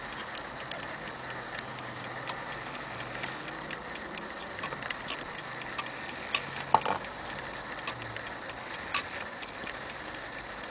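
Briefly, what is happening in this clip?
Brass Junghans mechanical wall clock movement being handled, giving scattered sharp metallic clicks.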